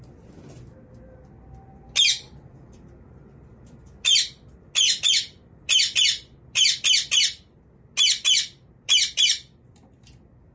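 Alexandrine parakeet squawking: one harsh squawk, then after a pause a run of about a dozen quick squawks, mostly in twos.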